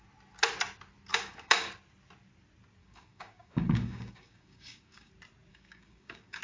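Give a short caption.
A Sony CFS-B55 radio-cassette recorder being handled by hand: a string of sharp plastic clicks and knocks.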